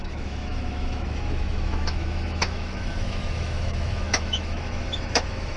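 John Deere 6190R tractor engine running steadily, heard from inside the cab, with a few sharp clicks over the hum.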